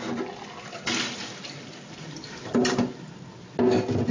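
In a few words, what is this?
glass on sink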